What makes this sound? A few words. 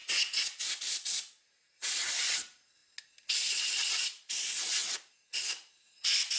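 air blow gun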